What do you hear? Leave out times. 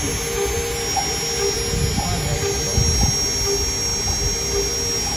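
A CNC engraving router's spindle runs with a steady high whine and hum as its bit drills rows of dots into a white sheet for a hot-fix rhinestone die. A lower tone starts and stops again and again as the head moves from dot to dot.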